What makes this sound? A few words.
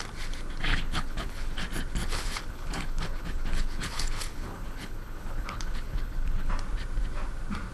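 pencil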